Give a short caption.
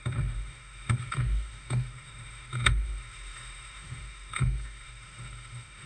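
J/24 keelboat under sail through chop.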